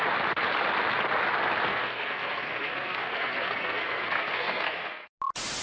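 Old recorded audience applause, a dense steady clatter of many hands that cuts off near the end. It is followed by a short beep and a burst of TV static hiss.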